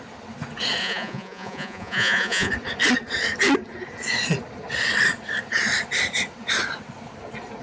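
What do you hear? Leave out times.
Computer mouse and keyboard clicking.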